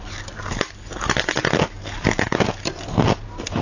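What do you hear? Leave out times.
Thin, hard ice slab dusted with matcha powder being bitten and chewed.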